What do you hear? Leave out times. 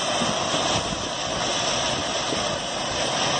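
Ground fireworks.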